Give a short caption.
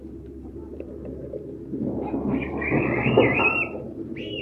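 Birds calling over a low, steady background.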